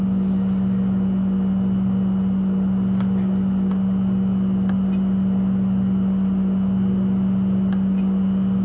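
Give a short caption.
Rheem hybrid heat pump water heater running with its compressor switched on in service test mode.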